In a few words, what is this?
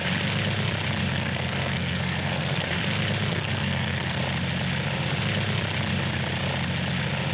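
aircraft engine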